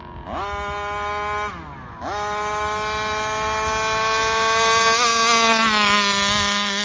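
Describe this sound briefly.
Rovan 34cc two-stroke engine in a Baja RC car. It gives a few short throttle blips.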